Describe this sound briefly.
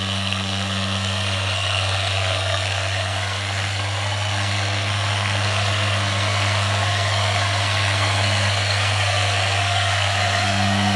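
Harbor Freight corded electric polisher running steadily, spinning a foam pad across car paint.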